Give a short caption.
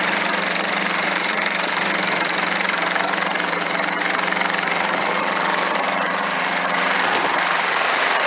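Schweizer 300 light helicopter's four-cylinder Lycoming piston engine and rotor running at flight power with a steady drone.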